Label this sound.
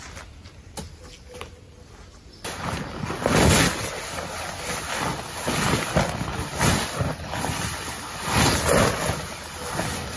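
tent fabric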